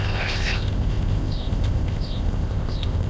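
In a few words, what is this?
bird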